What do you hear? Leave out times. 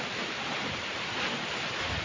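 Steady rushing noise of a waterfall.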